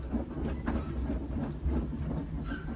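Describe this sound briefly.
Log flume ride boat rumbling along its water channel.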